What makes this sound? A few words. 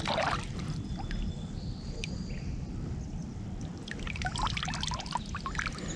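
water splashing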